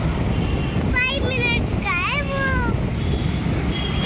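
Steady wind rumble on the microphone from a moving fairground ride. A young girl's high voice calls out from about a second in until nearly three seconds.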